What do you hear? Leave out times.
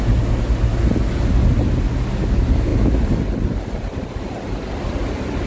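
Steady rush of a rain-swollen mountain stream in spate, mixed with the low rumble of a car driving slowly beside it and wind buffeting the microphone.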